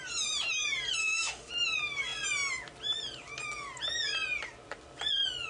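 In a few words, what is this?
kitten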